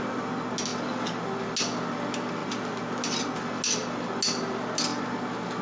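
Metal spoons clinking against each other and against a frying pan while scraping coconut oil off into the pan: a string of short, sharp clinks every half second or so, the loudest a little after one and a half seconds in.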